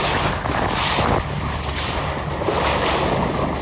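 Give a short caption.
Wind buffeting the microphone over choppy water splashing past a boat's hull.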